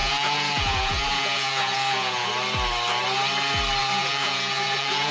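Jonsered 535 two-stroke chainsaw running at full throttle while cutting through a thick log, its pitch sagging slightly as it loads in the cut. A beat of deep falling bass notes runs underneath.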